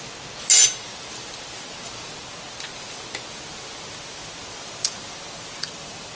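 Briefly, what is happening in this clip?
Mouth and metal spoon sounds of tasting a spoonful of sauce.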